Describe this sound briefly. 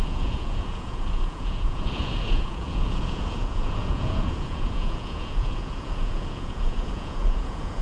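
Strong wind of about 20 knots buffeting the microphone in uneven gusts, over the steady wash of surf on the beach.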